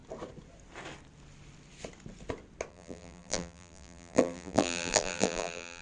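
Plastic housing of an electric chainsaw being handled and opened, its screws already out. Scattered light clicks and knocks come first, then a few sharp plastic snaps about four and a half seconds in and a second or so of scraping as the cover comes free.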